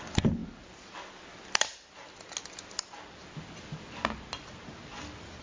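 Hard plastic clicking and tapping from a runner of unassembled Beyblade parts being handled and turned over: a few scattered sharp clicks, the clearest just under two seconds in.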